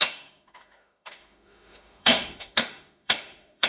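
A hand hammer striking a chisel held against a welded leaf-spring perch on a truck's steel rear axle tube. There are about six sharp metal-on-metal strikes with a brief ring, one lighter about a second in, to break the perch free of the axle.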